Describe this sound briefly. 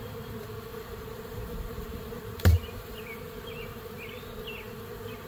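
Honeybees buzzing in a steady hum around an opened hive.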